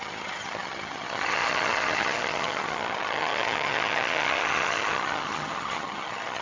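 Anadolu Isuzu Citiport 12 city bus standing at a stop, its engine running faintly. About one and a half seconds in comes a steady hiss of released air that lasts around four seconds, typical of the bus's pneumatic system.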